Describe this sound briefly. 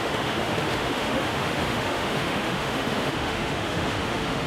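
Fast stream water rushing steadily over rocks, a constant loud rush with no change in rhythm.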